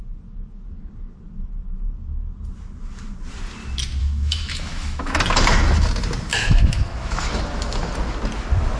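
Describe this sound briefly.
Front door being unlocked and opened by hand: scattered clicks and rattles of the lock and handle.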